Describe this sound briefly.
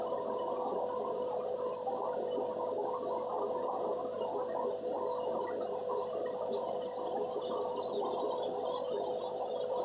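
Aquarium aeration bubbling and gurgling steadily, with a steady hum underneath.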